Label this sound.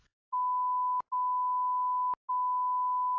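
censor bleep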